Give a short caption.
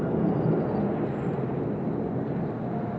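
Onboard audio of a NASCAR Craftsman Truck Series race truck's V8 engine running, its note rising and falling slowly as the truck is driven through the corners.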